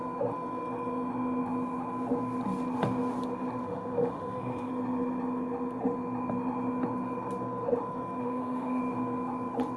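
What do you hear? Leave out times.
ClearPath servo motors of a home-built egg-painting CNC machine whining steadily as they turn the egg and swing the marker through a pattern of arcs.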